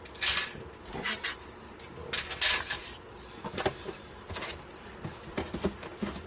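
Grey plastic Warhammer 40k Sector Imperialis terrain sprues being shuffled and rattled in their cardboard kit box: two brief rustling scrapes, then a few light plastic knocks.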